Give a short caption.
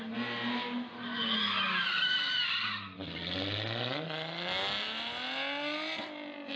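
Drift car's engine revving hard, its pitch rising and falling with the throttle, while the rear tyres spin and squeal through a smoky slide.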